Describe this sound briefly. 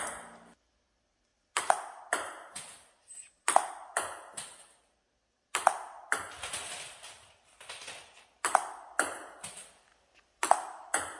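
Table tennis ball clicking off the table and a rubber-faced paddle during repeated backhand flick drills.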